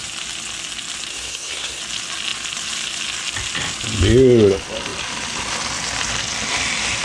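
Two whole brook trout frying in butter in a cast-iron skillet: a steady sizzle.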